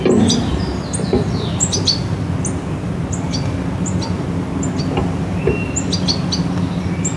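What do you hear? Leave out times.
Balkan goldfinches giving short, high chirps, scattered through the whole stretch.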